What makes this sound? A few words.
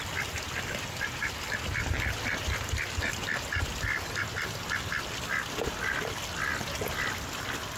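duck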